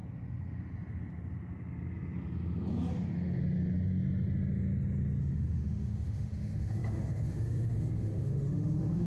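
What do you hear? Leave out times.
Engines of modified cars crawling along in a street cruise: a steady, loud low exhaust rumble, with a few short revs rising in pitch.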